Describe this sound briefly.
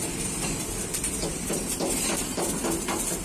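Stick (arc) welding on the steel body of a dump truck: a crackling arc with many sharp metal clicks and knocks.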